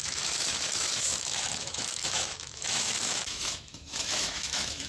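Clear polythene bag crinkling and rustling as damp straw is packed into it by hand. The rustle is irregular, coming and going.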